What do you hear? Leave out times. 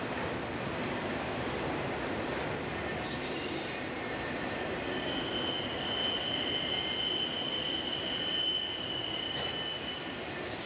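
Freight train cars, autoracks among them, rolling steadily past with a continuous rumble of steel wheels on rail.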